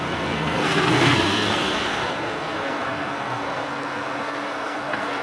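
Hot air rework station blowing: a steady hiss with a faint motor hum, swelling about half a second in as the air is brought onto the phone's circuit board.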